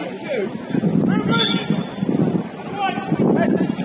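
Footballers' shouts and calls on an open pitch, with two louder bursts of shouting, one near the middle and one near the end.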